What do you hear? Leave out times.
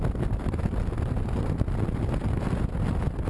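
Steady wind rush on a motorcycle-mounted camera's microphone, mixed with the motorcycle's engine and tyre noise on a wet road.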